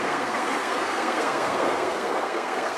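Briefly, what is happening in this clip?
Sea waves breaking on a rocky shore: a steady rush of surf.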